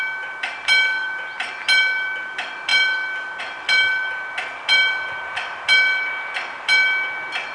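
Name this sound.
crossing bell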